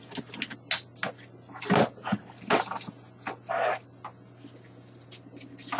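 Hard plastic action figures clicking and clattering against one another and the plastic storage tub as a hand rummages through them: irregular light knocks, with a sharper one about two seconds in.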